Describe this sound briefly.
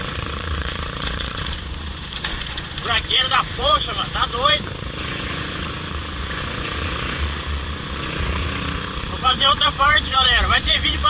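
Motorcycle engine running underway with wind rumble on the microphone.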